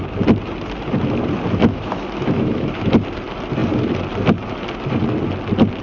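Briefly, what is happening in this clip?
Heavy rain mixed with small hail drumming on a car's roof and windscreen, heard from inside the car: a dense, steady patter broken by frequent sharp, irregular hits of stones.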